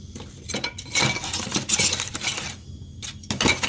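Sticks of wood kindling knocking and clattering as they are handled at a brick rocket stove: quick clusters of sharp knocks about a second in and around two seconds in, and one loud knock near the end.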